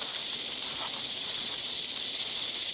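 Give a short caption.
Western diamondback rattlesnakes rattling: a steady, dry, high-pitched buzz, the defensive warning of disturbed snakes.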